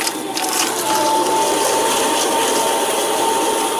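Twin-shaft stump shredder running, its counter-rotating toothed rotors grinding a tree stump: a steady mechanical whir, joined by a thin steady whine about a second in.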